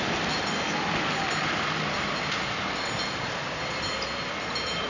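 Railway level-crossing warning bells ringing continuously as the barrier booms lower, over the steady noise of street traffic.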